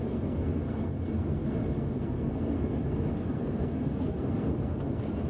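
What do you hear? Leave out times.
Airliner cabin noise on landing: steady engine and air rush on final approach.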